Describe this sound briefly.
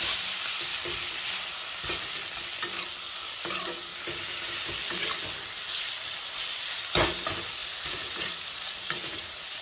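Sliced vegetables sizzling in hot oil in a metal wok while a steel ladle stirs and scrapes through them.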